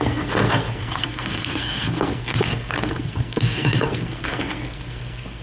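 Lock-picking tools scraping and clicking against a Sargent six-pin padlock held in a vise as a tension wrench and pick are fitted into its keyway: a string of short, irregular metal scrapes and taps that die away near the end.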